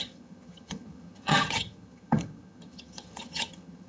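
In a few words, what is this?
slime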